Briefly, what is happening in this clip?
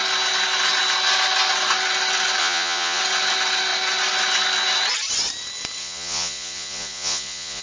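A bench drill press switches on with a sharp click and runs at a steady pitch.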